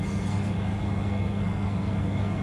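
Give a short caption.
Steady low hum with a faint, thin high tone over it, unchanging throughout: background room noise.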